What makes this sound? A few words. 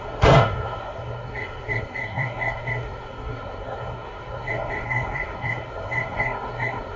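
microwave oven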